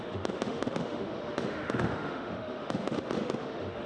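Fireworks and firecrackers going off in many sharp, irregular bangs over the noise of a stadium crowd.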